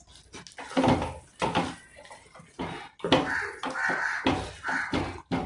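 Wooden spatula stirring and scraping thick, sticky corn flour halwa in a coated pan, in irregular strokes, as a tablespoon of ghee is worked into the paste.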